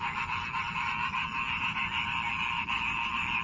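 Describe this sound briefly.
A chorus of many frogs calling at once from a rain-filled puddle: a dense, steady mass of overlapping calls that goes on without a break.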